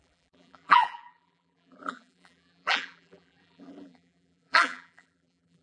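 Corgi puppy barking: three sharp barks about two seconds apart, with quieter, lower growls between them.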